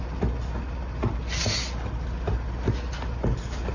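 Kittens eating wet food from a stainless steel bowl: irregular small clicks and knocks of teeth and bowl, over a steady low hum. A brief hissing noise comes about one and a half seconds in.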